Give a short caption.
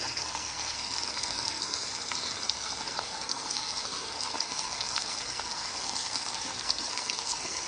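Steady high-pitched outdoor hiss with a few faint, scattered clicks.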